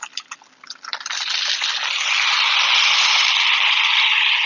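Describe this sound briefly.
Marinated barnyard-millet dhokla slabs sizzling as they are laid on a thoroughly preheated grill pan.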